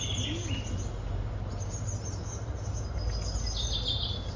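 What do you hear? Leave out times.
Birds singing and chirping in the background.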